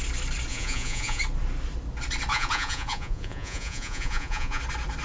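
Ecoline brush pen's soft tip rubbing and scratching across sketchbook paper in runs of strokes, with short pauses about one and a half seconds in and again after about three seconds.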